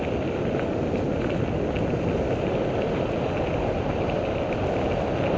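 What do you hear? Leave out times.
Mountain bike riding fast on a dirt forest trail: a steady rush of wind and tyre noise.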